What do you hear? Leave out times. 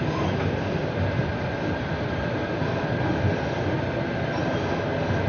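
Passenger train carriage running along the line, heard from inside the car: a steady rumble of wheels on rail with an occasional faint click.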